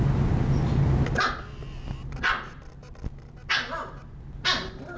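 Shiba Inu barking: four sharp barks about a second apart.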